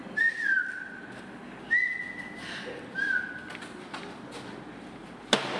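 A person whistling three short notes: the first slides down, the second is held for most of a second, the third is brief. Near the end comes a single sharp thump, the loudest sound.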